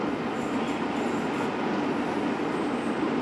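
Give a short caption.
Passenger train hauled by two Class 67 diesel locomotives, heard from a coach window as it runs round a curve.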